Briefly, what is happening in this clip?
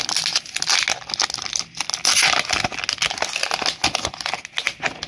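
Foil wrapper of a Pokémon trading card booster pack being torn open and crinkled by hand.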